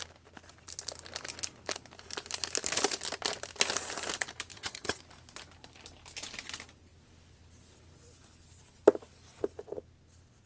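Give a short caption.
Clear plastic wrapping crinkling and taped plastic film being peeled and torn by hand, with scattered sharp clicks.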